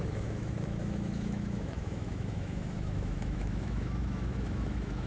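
Steady low rumble of city road traffic, cars and buses passing, with no single vehicle standing out.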